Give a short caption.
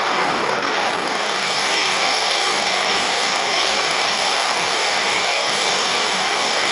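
JetCat 160SE model jet turbine in flight, heard from a camera on the airframe: a steady rush of turbine exhaust and airflow with a faint high whine that dips and climbs in pitch.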